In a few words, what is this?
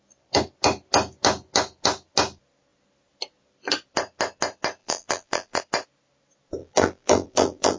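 padlock parts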